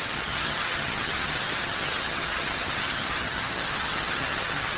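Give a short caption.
Steady, dense rainfall.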